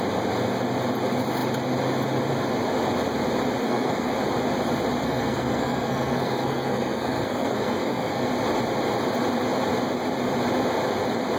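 In-cabin driving noise of a 2012 Subaru WRX on a snow-covered road: steady tyre and road rumble from its General Altimax snow tires, with the engine running underneath. A low engine hum comes up twice for a couple of seconds.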